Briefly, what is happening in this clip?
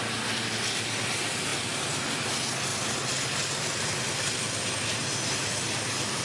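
Diesel locomotive of a heavy freight train running steadily, its engine drone continuous.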